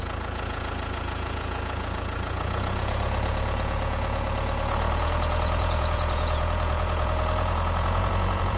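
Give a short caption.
Tractor engine running steadily with a low, even hum.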